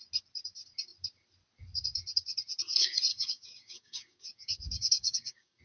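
Felt tip of an alcohol marker (the Stampin' Blends color lifter) being stroked quickly back and forth over cardstock, a faint, rapid scratching. It is blending out and lightening freshly laid grey shading. The strokes come sparsely at first and grow busier after about two seconds.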